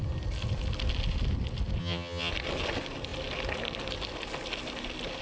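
Bicycle tyres crunching and crackling over a loose gravel road, with wind buffeting the microphone in a low rumble that eases after about two seconds.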